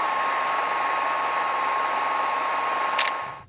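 Steady hiss like static, with a constant mid-pitched tone under it, laid over the opening title card. A sharp click comes just before it fades out near the end.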